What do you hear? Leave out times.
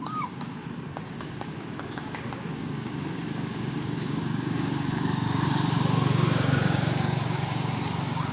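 A motor vehicle passing.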